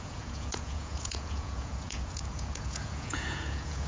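A copper pressure flaker pressing small flakes off the edge of an ancient Roman glass arrowhead: several short, sharp, high clicks spread through, each a flake popping free.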